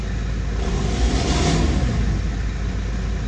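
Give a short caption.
Isuzu diesel box truck's engine revving up and down in five or six surges.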